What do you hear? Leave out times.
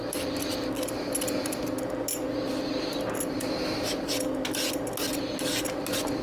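A carrot being peeled with a metal vegetable peeler.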